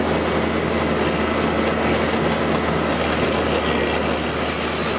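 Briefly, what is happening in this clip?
Kaishan KL511 drilling rig at work: its Montabert HC170 hydraulic top-hammer rock drill hammers a drill rod into rock over the rig's running engine, a loud, continuous mechanical racket.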